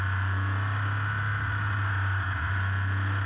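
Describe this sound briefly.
Open-wheel race car's engine running at a steady speed, heard from an onboard camera on the car. The pitch wavers only slightly and never climbs into a hard rev.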